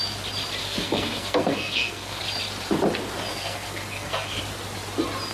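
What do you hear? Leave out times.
Steady hiss of heavy rain over the low hum of an old film soundtrack, with a few irregular thumps of feet as men run up onto a wooden veranda. Faint short high chirps come through now and then.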